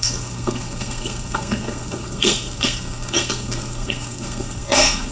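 Plastic trim cover of an MSI Optix G241VC monitor stand clicking as it is pressed onto the back of the stand: a few light clicks, then a louder snap about four and a half seconds in as it clips into place.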